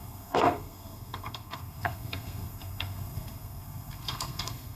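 Metal hand tools working on parts inside an open small-engine crankcase: one loud metallic clank about half a second in, then scattered light clicks and ticks.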